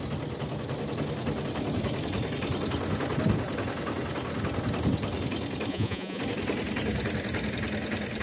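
Tractor's diesel engine running steadily.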